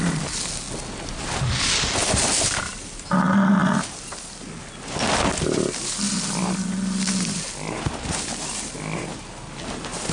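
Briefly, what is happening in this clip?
American bison bull rolling in a dust wallow, its body scuffing and thudding on the dry ground, while it gives a series of deep, low grunting bellows.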